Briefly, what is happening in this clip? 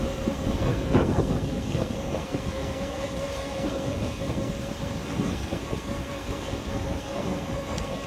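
Sped-up recording of a bicycle rolling along a paved trail.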